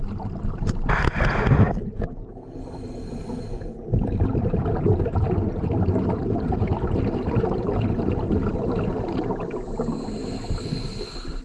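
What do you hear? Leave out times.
Scuba diver breathing through a regulator, heard underwater.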